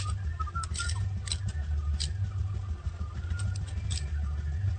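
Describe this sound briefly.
Sharp metallic clinks and taps of a spark plug socket on an extension, knocking against the spark plug wells of the engine's cylinder head as it goes in and comes out, over a steady low rumble.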